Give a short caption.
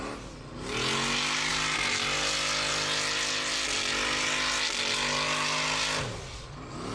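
Formula Offroad buggy's engine revving hard and rising and falling in pitch as it climbs a steep gravel slope, with the tyres spinning and throwing gravel.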